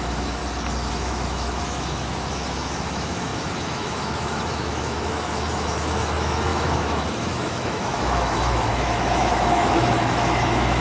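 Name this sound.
bird flock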